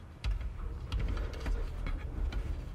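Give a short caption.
Wooden rigid heddle loom being worked during plain weave: a quiet stretch.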